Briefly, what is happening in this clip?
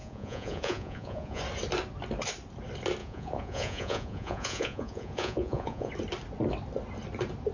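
Close-miked eating.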